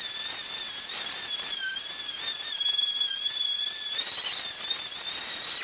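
Electric random orbital sander running on a wooden keel timber: a steady high whine with several overtones that wavers slightly in pitch.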